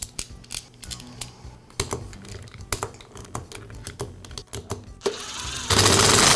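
Small sharp clicks and ticks of a hand screwdriver and plastic housing as the recoil starter is screwed onto a trimmer engine block, then, about five and a half seconds in, a loud rasping whir lasting about a second and a half.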